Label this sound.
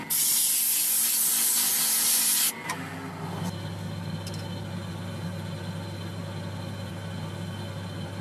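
lathe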